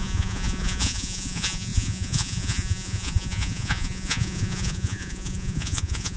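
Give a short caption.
Chopped beef tripe (tripitas) sizzling and crackling in hot fat on a flat steel griddle as it fries crisp and golden, over a steady low rumble.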